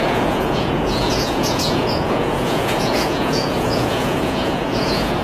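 Japanese white-eyes giving short, high chirps, a cluster of them about one to one and a half seconds in and a couple more near the end, over a steady hiss.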